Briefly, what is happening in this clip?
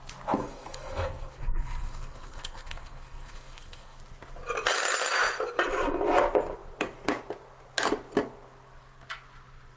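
Hands working on a motherboard with its CPU cooler and cables: scattered small clicks and clinks of hard metal and plastic parts.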